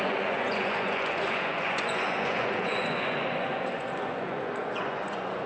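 Scattered sharp clicks of table tennis balls striking tables and bats, irregular and overlapping, over a steady din of an echoing, busy sports hall.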